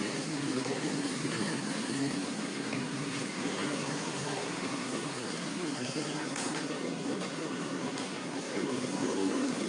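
A steady engine-like drone, with a few sharp knocks.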